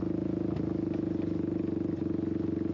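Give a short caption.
ATV engine running steadily at an even pace under way on a trail, with a few knocks and rattles along the way.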